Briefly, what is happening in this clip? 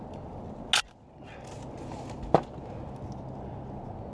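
A climber moving through conifer branches: brief rustling of needles and twigs with about four sharp cracks.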